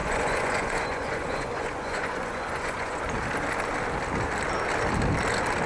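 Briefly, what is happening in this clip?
A bicycle being ridden along a narrow gravel path.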